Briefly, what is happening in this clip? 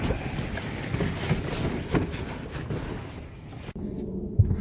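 Handling sounds of getting into a car: footsteps, keys jangling and rustling, with several sharp thumps from the car door and the cabin.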